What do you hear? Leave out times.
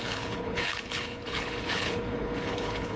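Cooking on an induction hob.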